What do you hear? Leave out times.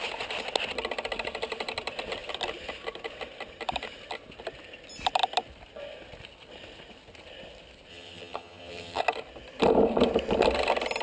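Mountain bikes being pushed uphill on a dirt forest trail.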